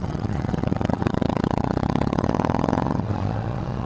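Motorcycle engine running under load as the bike accelerates out of a turn, its note easing back about three seconds in.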